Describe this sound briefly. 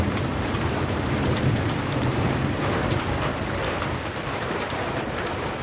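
Steady heavy rain falling.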